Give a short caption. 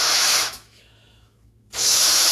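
Breath blown by mouth into a large balloon to inflate it.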